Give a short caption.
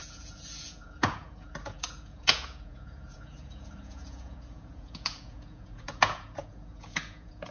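Kitchen knife chopping fresh herbs on a wooden cutting board.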